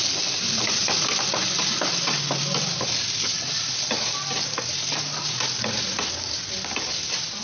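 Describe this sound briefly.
Butter sizzling in a nonstick frying pan, with frequent clicks and scrapes of a wooden spatula against the pan.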